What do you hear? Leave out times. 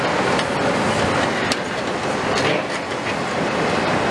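Large demolition excavators running while a long-reach excavator's demolition shear crushes concrete, with a dense, continuous clatter of knocks and falling debris.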